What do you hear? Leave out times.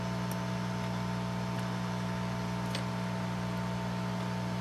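Steady hum of bench equipment with several fixed pitches.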